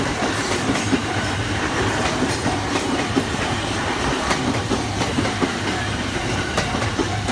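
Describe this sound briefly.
JR E231 series electric commuter train running close by as it pulls away from a station, a steady rumble of wheels on the rails.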